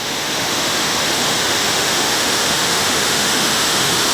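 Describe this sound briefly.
Water rushing down a rocky river cascade.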